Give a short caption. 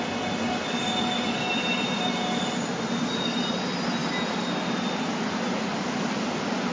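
Korail electric commuter train running along the platform track.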